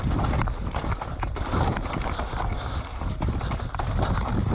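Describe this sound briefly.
Mountain bike descending a downhill trail at speed, with wind rumbling on the microphone and rapid, irregular clattering of the bike over rough ground.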